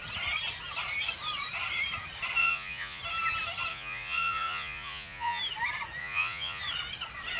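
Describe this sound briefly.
A dense chorus of many small birds, with short, overlapping chirps and twitters.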